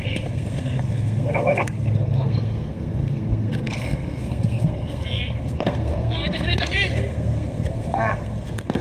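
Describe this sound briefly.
Baseball fielding practice in an open ballpark.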